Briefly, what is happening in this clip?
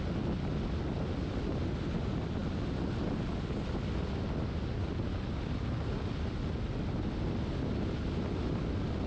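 Steady low road rumble of a car being driven, with no distinct events.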